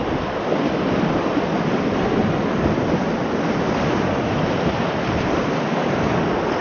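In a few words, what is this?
river water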